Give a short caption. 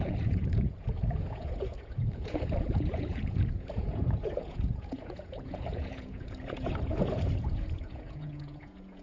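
Canoe being paddled: a paddle dipping and pulling through calm lake water in repeated strokes, with water gurgling and trickling along the hull.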